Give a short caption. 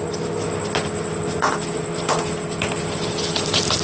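Hands working soft dough on a floured wooden board, rounding the pieces into balls: faint scattered soft taps and light rubbing.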